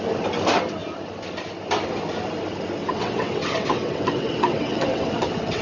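Kitchen clatter at a busy food stall: a sharp knock under a second in and another about two seconds in, then a run of light clinks of dishes and utensils, over a steady background din.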